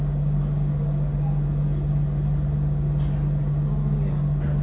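A steady low hum with no change in level.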